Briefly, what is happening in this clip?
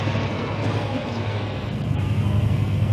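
Boat engine idling.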